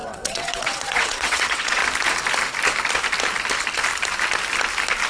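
Studio audience applauding: a dense, even patter of many hands clapping.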